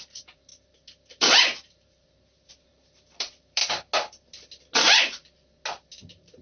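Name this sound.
air tool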